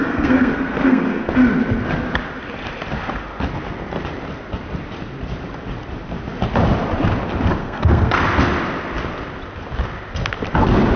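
Wrestlers' bodies thudding onto gym mats, with one sharp, heavy thud about seven and a half seconds in, the loudest sound, as a wrestler is slammed down. Softer knocks and scuffles of grappling come before and after it.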